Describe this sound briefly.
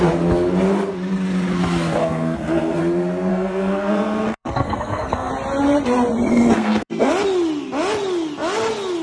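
Kawasaki Ninja H2's supercharged inline-four engine running on the road.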